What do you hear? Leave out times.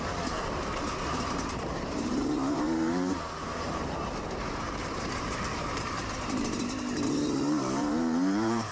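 Yamaha YZ125X two-stroke dirt bike engine revving up and dropping back over and over as the rider opens the throttle, shifts and backs off, with about eight rising sweeps in pitch.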